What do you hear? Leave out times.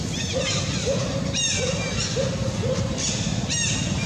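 Baby pig-tailed macaque giving four short, high-pitched calls that fall in pitch.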